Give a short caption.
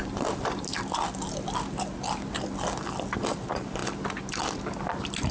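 Close-miked eating: irregular wet chewing and crisp crunching on cold spicy noodles with young-radish kimchi, cucumber and fried dumplings, with a few noodle slurps.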